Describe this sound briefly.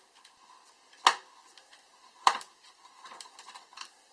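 Sharp clicks and knocks of hands working at the open chassis and circuit boards of a vintage vidicon CCTV camera, trying to fold the boards out.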